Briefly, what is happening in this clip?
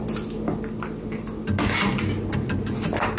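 Metal spoon clicking and scraping against the pan while stirring tomato sauce.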